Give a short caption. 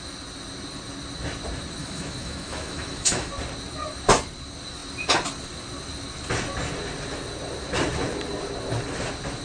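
Electric train running along the track from the driver's cab: a steady low rumble broken by about seven sharp knocks, spaced irregularly, as the wheels cross rail joints and a set of points.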